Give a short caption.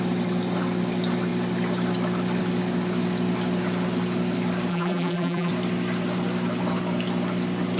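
Saltwater aquarium running: steady sound of circulating water with a constant low hum from the tank's pumps.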